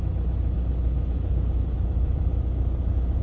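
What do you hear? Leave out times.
Steady low rumble of a car's engine and road noise heard inside the cabin in slow traffic.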